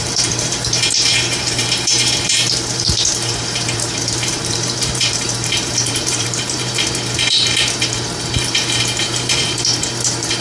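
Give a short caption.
Kitchen sink faucet running a thin stream of water, splattering and splashing irregularly as a cat pokes at the stream and drinks from it.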